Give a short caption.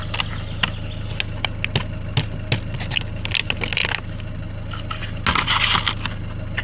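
Hands handling packaging: crinkling wrappers, a cardboard box of gouache paint tubes being opened, and the tubes clicking as they are tipped out and set down on gravel, in scattered sharp clicks and crackles. Under it runs a steady low hum from the car's engine idling.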